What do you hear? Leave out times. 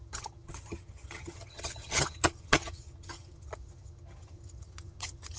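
A hobby box of 2021 Upper Deck Series One hockey card packs being torn open by hand, with the foil card packs crinkling and rustling as they are pulled out and handled. The tearing and crinkling come in several bursts.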